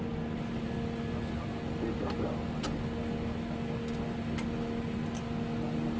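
Steady cockpit noise of an Airbus airliner: a constant rushing with a steady hum from the engines and aircraft systems. A handful of sharp clicks in the middle, as cockpit switches and controls are worked.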